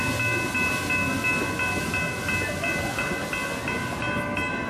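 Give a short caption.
Railroad crossing bell ringing in quick, even repeated strikes, its tones held without a break, while a train passes.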